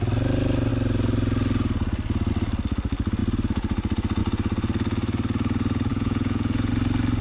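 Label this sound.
motorcycle engine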